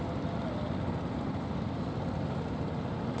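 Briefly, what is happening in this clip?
Engines of a fleet of outrigger fishing boats running steadily offshore, mixed with small surf washing in and wind on the microphone.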